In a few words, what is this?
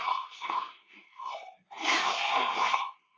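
cocktail shaker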